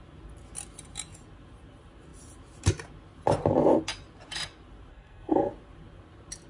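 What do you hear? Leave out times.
A glass mayonnaise jar being opened.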